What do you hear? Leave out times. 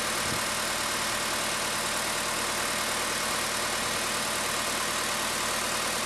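2003 Mitsubishi Triton MK's 2.4-litre four-cylinder petrol engine idling steadily with the bonnet open.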